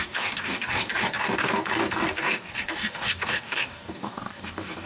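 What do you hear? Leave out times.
Yorkshire terrier splashing in a plastic bucket of water.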